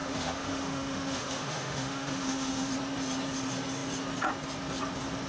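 Wood lathe running in a workshop: a steady motor hum over the noise of a spinning wooden spindle, with a short knock about four and a half seconds in.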